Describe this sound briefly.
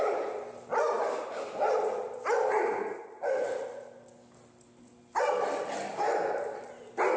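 A dog barking over and over.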